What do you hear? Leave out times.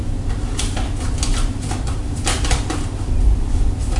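Sheet of origami paper being handled, folded and creased by hand.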